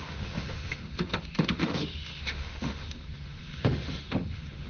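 Knocks, clicks and a few heavier thumps of a person moving about and sitting down in a canoe with a wooden deck, gear clattering against it, over a steady low rumble.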